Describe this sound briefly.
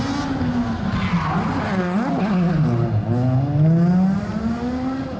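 Rally car engine revving hard, its pitch climbing and dropping repeatedly as the car brakes and accelerates through a chicane.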